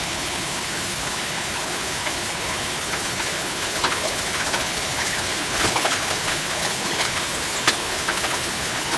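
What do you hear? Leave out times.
Heavy rain pouring steadily with quarter-size hail from a supercell's hail core, scattered sharp clicks of hailstones striking.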